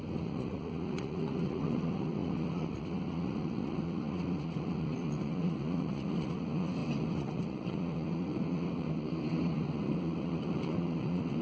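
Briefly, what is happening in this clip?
Steady cabin noise inside an Airbus A320 as it slows on the runway after landing and turns off onto a taxiway, with a steady low hum throughout.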